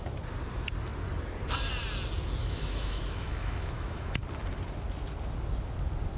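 A fishing rod being cast: a thump at the start, then a swish and line hissing off the reel for about two seconds, ending in a sharp click of the reel engaging. Low wind rumble on the microphone underneath.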